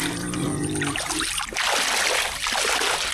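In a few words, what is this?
water splashing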